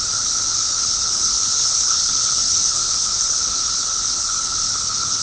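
Steady high-pitched hiss with a faint constant whine under it, cutting off abruptly just before the end.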